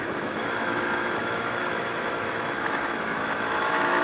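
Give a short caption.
Ducati 1098 sportbike's 1099 cc L-twin engine at full throttle on track.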